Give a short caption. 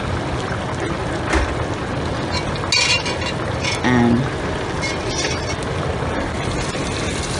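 Pieces of seasoned goat meat sizzling in a hot stainless steel pan, with a few sharp metal clinks of pot and utensils against it.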